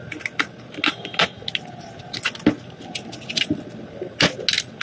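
Light clicks and taps of a triangular sanding pad being fitted onto the clamp of a WORKPRO oscillating multitool's head, hard plastic and metal knocking together, with three sharper clicks close together about four and a half seconds in. The tool is not running.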